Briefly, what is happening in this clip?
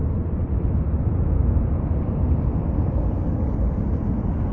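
Airbus A330 jet engines rumbling as the airliner moves along the runway.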